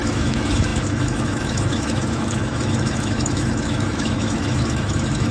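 Steady background hum and hiss with no clear events, and one faint click about half a second in.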